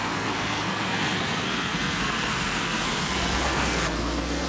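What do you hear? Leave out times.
Road traffic on a wet road: single-decker buses and cars passing.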